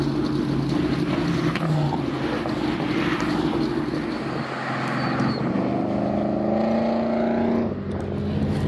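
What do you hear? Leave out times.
Car engine being driven hard on a race track, its note rising and falling, with brief drops several times as it shifts or lifts off, and wind buffeting over it.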